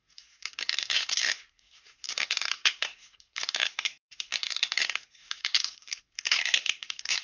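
Clear packing tape being pulled off its roll and wound around a rolled cardboard tube, with a crackling tearing sound in four long pulls and short pauses between them.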